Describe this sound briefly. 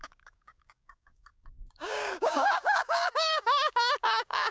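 A man laughing hard and at length.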